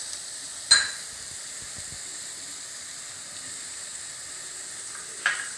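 Vegetables and scrambled egg sizzling steadily in a frying pan over a medium gas flame, with two sharp knocks, one about half a second in and one near the end.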